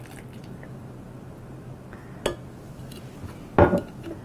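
Cookie-and-milk mixture sliding out of a glass jar into a blender jar, with a light clink about two and a half seconds in and one sharp knock of glass on glass near the end as the jar is knocked against the blender.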